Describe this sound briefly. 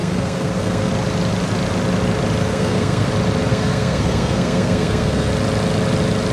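Fire truck engines running steadily.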